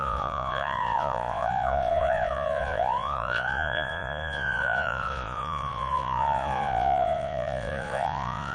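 Emergency siren on a slow wail: each sweep rises quickly, then falls over about four seconds, twice over with a third starting near the end. Two dogs howl along with it in wavering pitches.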